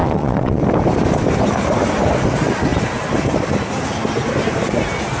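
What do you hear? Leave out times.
Strong gusty wind buffeting the microphone.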